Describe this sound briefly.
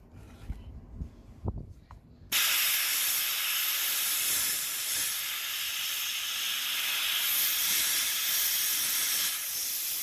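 Gravity-fed Blue-Point air blast gun blasting a Ducati 900SS cylinder head's combustion chamber and ports.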